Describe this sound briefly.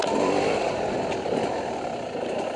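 Dirt bike engine revving up and down as the bike is ridden along a wooded trail, heard from the rider's helmet camera.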